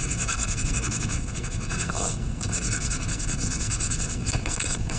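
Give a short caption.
Green coloured pencil scratching steadily across paper in quick back-and-forth shading strokes, colouring in grass. A few sharp ticks break in.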